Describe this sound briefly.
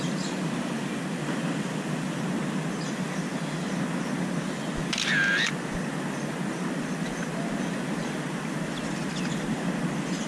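Steady outdoor background hiss.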